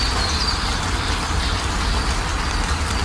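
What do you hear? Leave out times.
Small indoor tabletop fountain running, water trickling steadily into its bowl.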